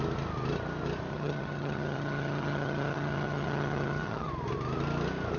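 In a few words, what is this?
pressure washer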